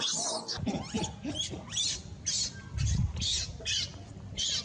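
Baby monkey giving short, high-pitched distress cries over and over, about two a second.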